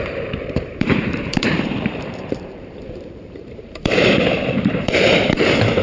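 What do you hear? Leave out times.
Shotguns firing irregularly along a line of guns on a driven pheasant drive: sharp reports, a few close and loud, many fainter and more distant.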